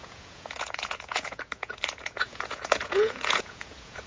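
Clear plastic food wrapper crinkling in irregular bursts of crackles as a packaged waffle is handled and opened by hand.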